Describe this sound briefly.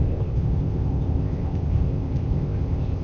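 Steady low rumble of cabin noise inside an Airbus A350-900 on its descent: airflow over the fuselage and its Rolls-Royce Trent XWB engines.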